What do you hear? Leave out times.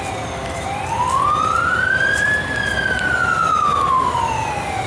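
Fire truck siren sounding a slow wail.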